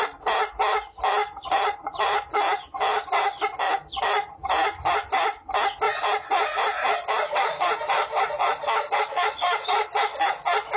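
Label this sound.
rooster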